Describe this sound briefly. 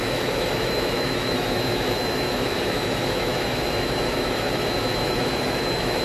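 Steady machinery noise from vacuum-system equipment, with a constant high whine and a lower hum, unchanging and with no clicks or valve strokes.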